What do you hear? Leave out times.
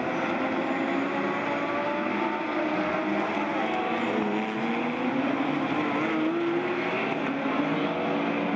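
Several GT race car engines accelerating out of corners, each pitch climbing through the gears and dropping at every upshift, with many cars overlapping as the pack goes by.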